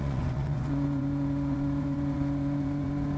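Caterham Seven race car's engine running steadily at high revs, heard from the open cockpit with wind and road noise underneath, as the car eases off slightly through a bend. A higher tone joins the engine note about half a second in.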